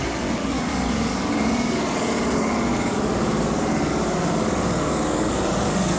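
Jet engines of an IndiGo Airbus A320-family airliner passing low overhead on landing approach, gear down: loud, steady jet noise with a slowly sweeping, shifting tone as it goes over.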